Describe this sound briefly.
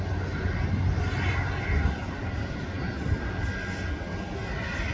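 Jet airliner engines giving a steady low rumble as an arriving airliner lands and rolls out on the runway.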